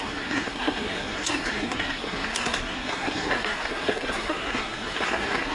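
Mountain bike rolling along a paved road: a constant rush of tyre and wind noise, with scattered clicks and rattles from the bike.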